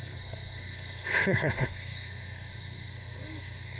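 Steady wash of shallow creek water running over stones, with a short exclamation of two or three falling-pitch syllables about one and a half seconds in.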